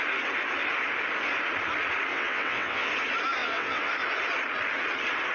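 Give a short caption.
Cyclone-force wind and driving rain: a loud, steady rushing noise with no letup.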